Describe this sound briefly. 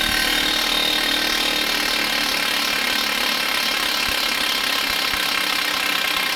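Milwaukee half-inch cordless impact gun hammering as it spins a rust-seized lower control arm bolt in its bushing sleeve, working to break the rust free. It gives a few short bursts.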